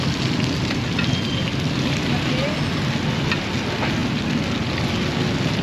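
Steady hiss and scattered small crackles of a street cooking stall: a charcoal fire under cast pans of num kruok (Khmer coconut rice cakes) as they cook.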